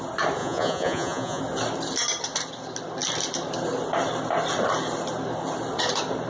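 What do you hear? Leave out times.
Metal ice cream scoop scraping and clinking against the pot as cookie dough is scooped out and dropped onto the baking tray, in scattered light clicks.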